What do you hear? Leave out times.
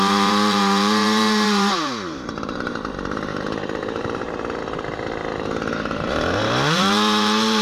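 Petrol chainsaw cutting into a willow limb.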